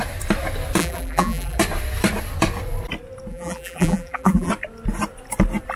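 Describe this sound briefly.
A hand masher pounding the cooked lamb and potatoes of abgoosht into a paste in a metal pot.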